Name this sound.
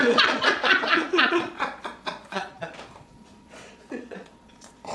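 laughter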